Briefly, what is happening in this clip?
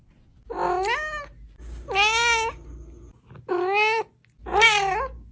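Domestic cat meowing over and over.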